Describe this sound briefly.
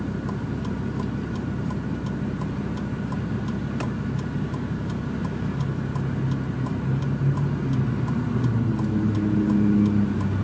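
Nissan Patrol GQ's RD28 2.8-litre turbo-diesel straight-six idling, heard from inside the cabin through a 3-inch exhaust with no mufflers, with a steady ticking.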